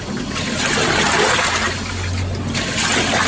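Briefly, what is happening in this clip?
Water and clothes sloshing in the tub of a Panasonic NA-FD10X1HRM top-load washing machine as its pulsator churns the wash back and forth.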